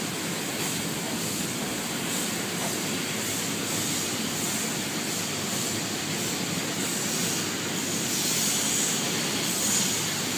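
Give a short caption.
Gravity-feed compressed-air paint spray gun hissing steadily as it sprays paint.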